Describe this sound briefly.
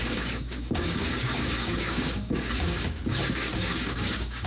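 Sharpie marker scratching across the cardboard of a comic storage box in long drawing strokes, with brief pauses between strokes and a few sharper taps of the tip.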